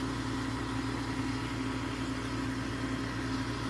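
Mobile crane's engine running steadily under load, a constant low hum with no change in pitch.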